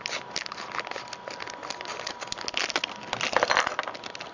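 Thin clear plastic bag crinkling and crackling in the hands as it is cut open and pulled off a small toy figure, a dense run of small crackles.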